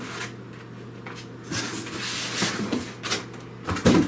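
Cardboard box and foam packing scraping and rustling as a portable power station is pulled out of its packaging, with a sharp thump about four seconds in.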